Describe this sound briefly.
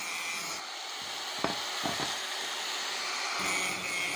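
Electric angle grinder running with a blue abrasive disc pressed against a steel knife blank, a steady grinding hiss over the motor's whine as the blade is ground to shape. The grinding dips briefly a few times.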